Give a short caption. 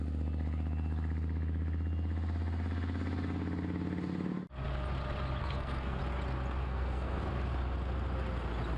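Military vehicle engine running loud and steady.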